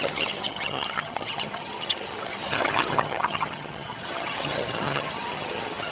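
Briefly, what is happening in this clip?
Canoe paddle dipping and splashing in calm water at irregular intervals.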